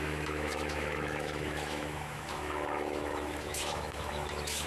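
A steady low engine drone with a pitched hum, which eases off briefly about halfway through, with a few sharp pops of tennis balls being struck and bounced on a hard court.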